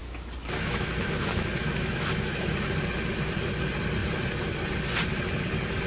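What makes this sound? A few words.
boiling water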